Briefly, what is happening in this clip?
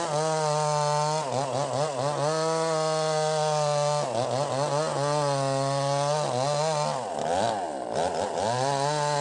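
Two-stroke petrol chainsaw at high revs cutting into a curved rambutan log, its engine pitch wavering as the chain bites.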